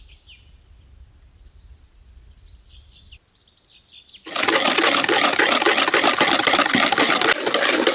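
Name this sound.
whisk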